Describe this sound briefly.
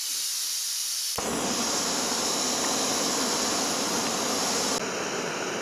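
Gas camp stove on a screw-on fuel canister.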